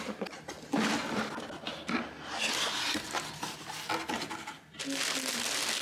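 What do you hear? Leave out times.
Cardboard box being opened, with scraping and rustling of its flaps.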